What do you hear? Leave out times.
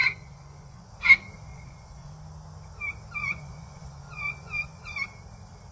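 A homemade kee-kee pot call, a friction turkey call worked with a striker, is run in high whistled kee-kee notes broken by short yelps.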